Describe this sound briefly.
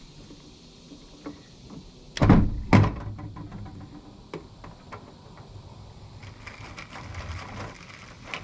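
Hands fitting fuel line onto a diesel heater's fuel filter and pump.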